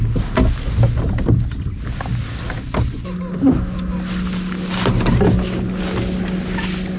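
Knocks and bumps of fishing gear against a plastic fishing kayak while a jerkbait is worked back after a cast, over water noise. A steady low hum starts about three seconds in, with a brief high whistle just as it begins.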